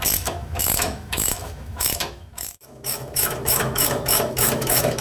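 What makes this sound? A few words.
ratchet wrench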